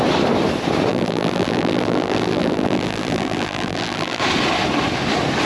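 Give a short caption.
Wind rushing over the microphone of a moving skier or snowboarder, mixed with the scrape of edges sliding on snow.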